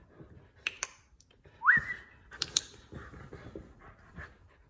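Husky pawing and scratching at a cushioned dog bed: scuffles and soft thumps with a few sharp clicks. The loudest moment, about two seconds in, is a short high squeak that rises in pitch and holds briefly.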